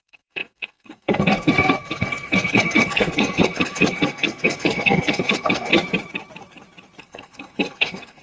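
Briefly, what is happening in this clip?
Pfaff embroidery machine stitching a straight-stitch outline around a quilt block in the hoop: two runs of fast, even needle ticking with a short pause between.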